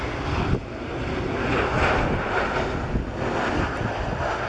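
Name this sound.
jet airliner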